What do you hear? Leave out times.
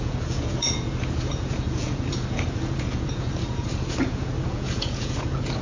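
Metal spoon clinking and scraping against a soup bowl while eating.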